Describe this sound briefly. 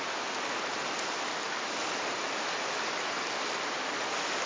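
Fast-flowing river water rushing and churning, a steady even rush.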